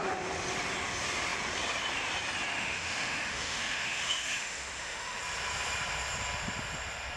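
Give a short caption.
Intercity passenger train passing at speed.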